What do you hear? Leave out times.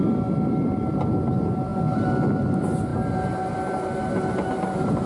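EF63 electric locomotive rolling slowly past, a steady electrical whine with several held tones over the low rumble of its wheels on the rails.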